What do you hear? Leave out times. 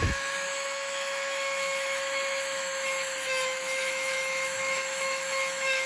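Ryobi corded rotary tool running steadily with a whine, its burr grinding into the wood of a hiking stick.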